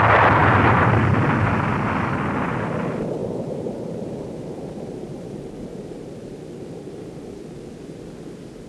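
Rocket blast-off roar after a countdown: a loud rushing roar over a deep rumble. The hissing top drops away about three seconds in, and the rumble fades slowly after that.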